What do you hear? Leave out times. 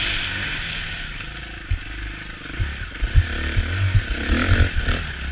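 KTM 350 EXC-F four-stroke single-cylinder enduro bike ridden through forest single track.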